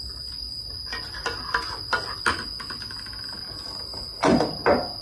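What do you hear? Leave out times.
Plastic wrapper of a cheese snack being handled and peeled back: scattered small crinkles and clicks.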